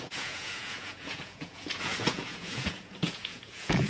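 Cardboard boxes and packaging being handled: rustling and scraping with scattered light knocks, and a louder thump near the end.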